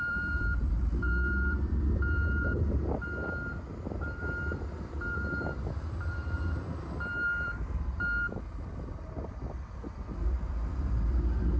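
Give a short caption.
Cat 962G wheel loader's diesel engine running.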